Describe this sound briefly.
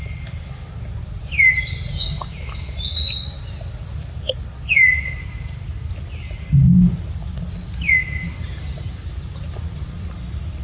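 Forest ambience: a steady high insect drone.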